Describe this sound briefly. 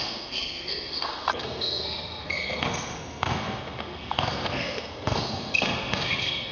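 A basketball bouncing on a hard indoor gym court as players dribble, sharp repeated thuds throughout, over players' voices calling out.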